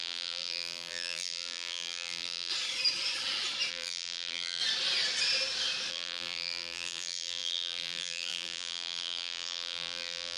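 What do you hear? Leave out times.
A colony of cliff swallows calling around their mud nests.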